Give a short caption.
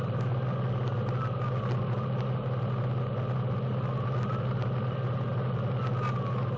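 Fire engine running at road speed, its engine a loud steady drone inside the cab.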